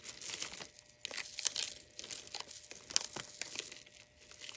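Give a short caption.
Costume jewelry being handled: a few light clicks.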